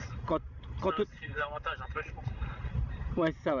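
Voices talking in short snatches over a steady low rumble.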